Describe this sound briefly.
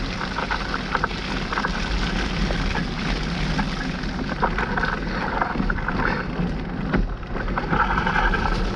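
Mountain bike ridden at speed over wet, muddy dirt singletrack: a steady rush of tyres and wind on the microphone, with frequent clicks and rattles from the bike over bumps.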